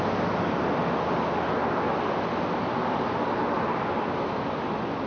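Steady traffic noise: an even hiss and rumble of road traffic, with no single event standing out.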